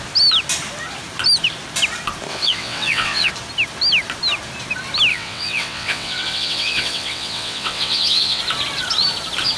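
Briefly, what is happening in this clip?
Birds calling from trees.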